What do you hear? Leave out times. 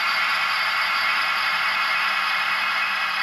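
Hornby OO gauge Class 67 model locomotive's Zimo sound decoder playing the recorded GM-EMD diesel engine running steadily as the model moves, heard through its small onboard speaker.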